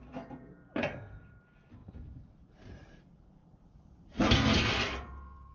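Steel diamond-plate floorboard of a backhoe being set back into its frame: a sharp metallic clank with a ringing tone about half a second in, a few light knocks, then a louder clatter with ringing after it around four seconds in as the plate goes into place.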